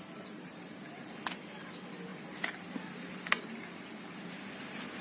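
Steady high-pitched trilling of crickets. A few light clicks and taps from hands handling a small plant pot and soil, the sharpest about three and a half seconds in.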